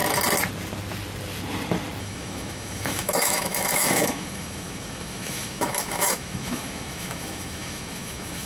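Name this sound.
fabric handling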